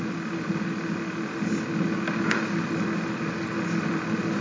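Steady low hum of background room noise, like a fan or mains hum, with a faint click about two and a half seconds in.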